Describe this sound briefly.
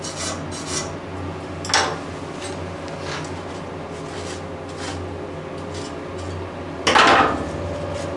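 Brush scrubbing black flux residue off a freshly silver-soldered copper-to-brass joint held in a vise.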